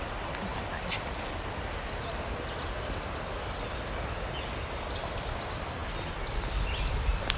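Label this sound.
forest ambience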